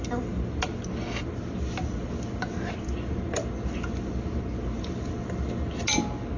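A spoon scraping and knocking inside a metal can while scooping out apple pie filling: scattered light clicks and scrapes, a sharper clink about half a second in, and the loudest ringing knock about five and a half seconds in.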